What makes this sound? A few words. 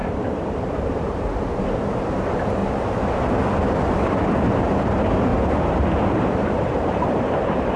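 wind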